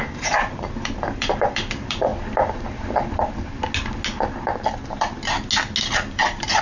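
A spoon clinking and scraping against the dish as a Thai seafood dipping sauce is stirred, with irregular clinks several times a second.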